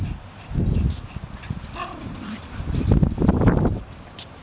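Dogs playing, with a short high whine about two seconds in among several low, rough bursts of sound.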